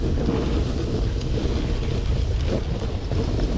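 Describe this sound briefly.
Wind rushing over the microphone of a camera on a snowboarder riding downhill, mixed with the board hissing over the snow.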